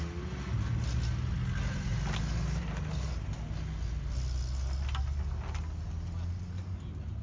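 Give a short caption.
Modified cars' exhausts rumbling as they pull out at low speed.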